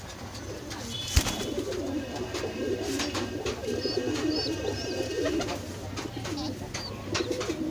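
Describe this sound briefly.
Domestic pigeons cooing in low, wavering coos that run on throughout, with short high chirps now and then and scattered clicks of handling.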